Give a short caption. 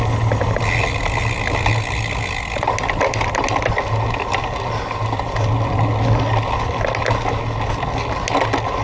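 Cyclocross bike rattling over rough ground.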